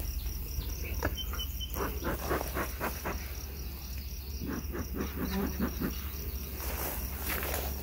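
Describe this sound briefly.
A cricket chirping steadily in even, high-pitched pulses, with scattered light rustles and clicks.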